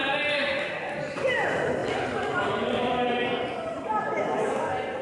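Several voices talking and calling out at once, none clear enough to make out words, echoing in a gym.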